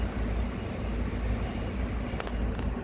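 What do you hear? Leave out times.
Fire engine's engine idling with a steady low rumble.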